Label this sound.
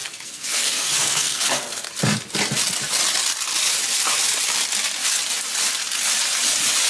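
plastic wrap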